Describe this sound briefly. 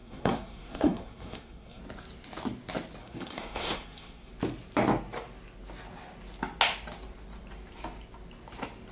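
Packaging being handled and unwrapped.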